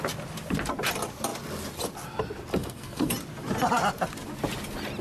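Irregular knocks and clicks, with a short muffled voice about three and a half seconds in.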